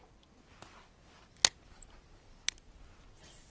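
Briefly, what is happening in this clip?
A spinning rod and reel being handled and cast: a few sharp clicks.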